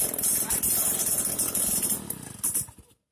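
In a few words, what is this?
engine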